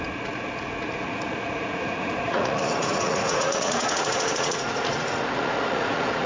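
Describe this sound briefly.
Colchester Master lathe with a geared headstock starting up and running steadily while it takes a light turning cut on a steel distributor shaft.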